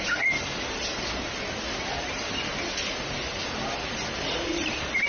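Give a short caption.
Yellow-vented bulbul singing.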